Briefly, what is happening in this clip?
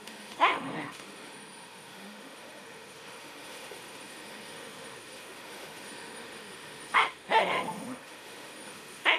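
Shiba Inu barking at a vacuum cleaner head in short, sharp barks.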